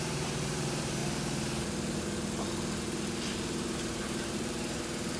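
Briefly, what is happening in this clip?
Steady mechanical hum of a running machine.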